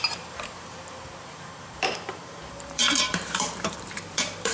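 Metal spoon clinking and scraping against a bowl and the stainless steel inner pot of an Instant Pot electric pressure cooker as frozen peas and carrots are scraped in and stirred. A sharp clink right at the start, then from about three seconds in a quick run of clinks and scrapes from the stirring.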